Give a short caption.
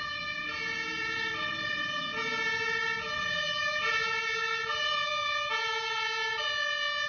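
German fire engine two-tone siren (Martinhorn) alternating steadily between a low and a high note.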